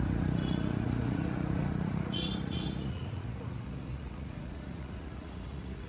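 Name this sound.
vehicle engine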